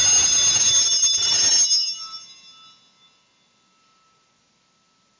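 Altar bells (a cluster of small hand bells) shaken loudly for about two and a half seconds, then stopped, their ringing fading over the next second or so. The sound marks the priest's elevation of the chalice at Communion in a Catholic Mass.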